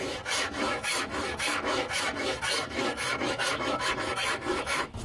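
Hand scraper pulled in quick, repeated strokes across the side of a walnut-veneer cabinet, about four scrapes a second, stripping off the old finish down to bare wood. The scraping stops near the end.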